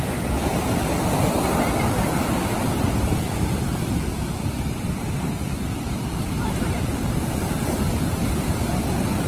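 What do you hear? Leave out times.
Heavy ocean surf breaking and washing up the beach: a loud, continuous rush that swells and eases with each set of waves.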